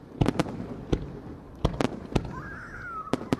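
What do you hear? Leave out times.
Aerial fireworks display.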